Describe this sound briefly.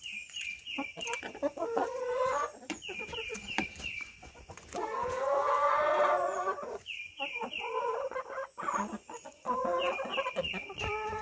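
A flock of hens clucking as they feed, short calls coming in quick little runs.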